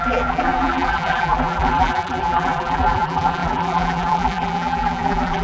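Subaru BRZ's flat-four engine running hard under load while the tyres squeal steadily through a long slide, heard from inside the cabin.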